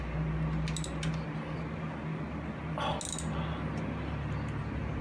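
Quarter-inch ratchet and open-end wrench working fasteners on a Harley-Davidson transmission: a few scattered metal clicks about half a second in and a short cluster of ratchet clicks around the middle, as bolts are checked for tightness, over a steady low hum.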